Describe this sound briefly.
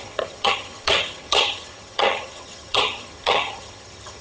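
Chalk writing on a chalkboard.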